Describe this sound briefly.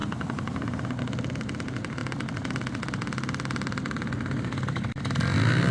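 Paramotor engine and propeller running with a rapid pulsing beat.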